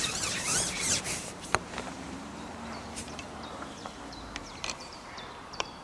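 Carbon fishing pole being shipped back by hand: a brief rubbing and rustling with a sharp click about two seconds in, then faint bird chirps over a quiet outdoor background.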